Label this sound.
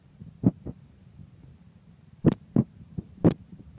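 handling noise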